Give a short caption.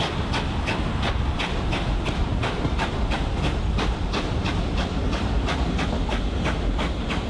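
Steam locomotive hauling a train, its exhaust beats coming in a fast, even rhythm over the steady rumble and clatter of the carriage wheels on the rails, heard from an open carriage window.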